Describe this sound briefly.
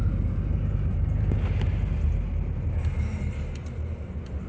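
Car engine and road noise heard from inside the cabin.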